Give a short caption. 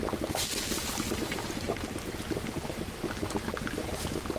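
Maple sap boiling hard in a flat metal evaporator pan over a wood fire: a dense, steady bubbling and popping.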